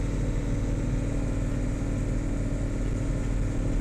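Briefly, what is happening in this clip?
2006 Isuzu LT133P bus's diesel engine running steadily, its pitch holding level throughout.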